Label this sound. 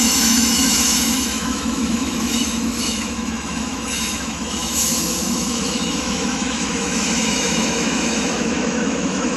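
freight train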